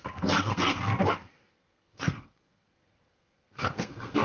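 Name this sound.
dog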